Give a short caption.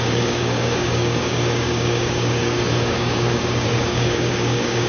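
Steady hum of an electric motor-driven machine with a low buzz.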